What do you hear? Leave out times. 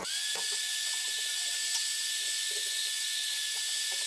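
Electric hand mixer beating flour and water into pakora batter.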